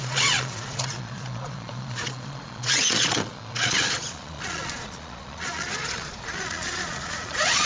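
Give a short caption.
Electric motor and drivetrain of a Traxxas TRX-4 RC crawler humming at low speed, its pitch shifting as the throttle changes, while the tyres scrabble and crunch over rocks and dry leaves in short bursts.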